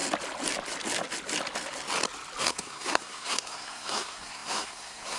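A large knife scraping the scales off a huge whole fish in quick, rasping strokes, about three a second, with water running and splashing into a basin underneath.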